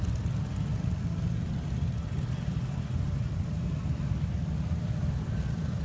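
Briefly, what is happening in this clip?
A procession of cruiser and touring motorcycles riding slowly past in a line, their engines a steady, continuous low rumble.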